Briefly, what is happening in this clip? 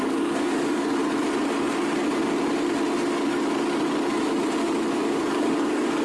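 Riding lawn mower's engine running steadily as the mower drives across the yard.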